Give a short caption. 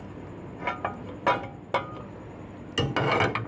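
A wooden spoon knocking and scraping against an aluminium pot and a grill pan as pieces of grilled chicken are scooped into curry sauce and stirred in. Irregular clinks and knocks.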